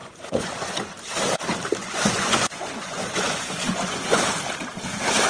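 Wooden paddle splashing and churning the water in a rapid run of strokes beside a small metal boat, getting a little louder toward the end.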